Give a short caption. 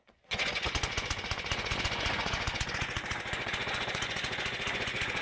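Suffolk Colt lawnmower engine being started: a few brief cranking sounds.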